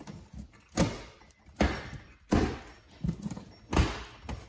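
Plastic packing straps around a cardboard box being cut and pulled loose: five sharp snaps, each fading quickly, about a second apart.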